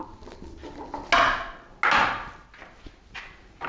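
A 2-inch wooden ball rolling down the wooden ramps of a ball-and-ramp toy, knocking sharply as it drops from one ramp to the next, about one and a half seconds in and again at about two seconds, with a light rattle of rolling and small clicks between.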